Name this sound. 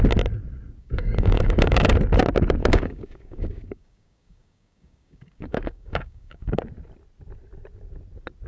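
RC truck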